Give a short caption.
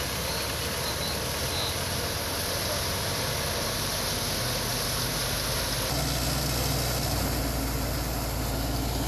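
Belarus tractor's diesel engine running steadily under load as it powers a wheat thresher that is being fed with sheaves. The drone shifts abruptly a few times.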